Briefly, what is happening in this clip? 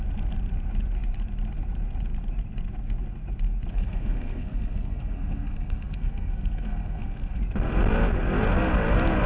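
Dirt-track race car engine running at racing speed, heard from an on-board camera as a steady low rumble.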